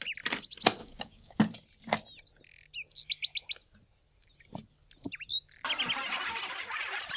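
Small birds chirping, with a quick run of chirps about three seconds in, among scattered light clicks and knocks. A denser hiss comes in near the end.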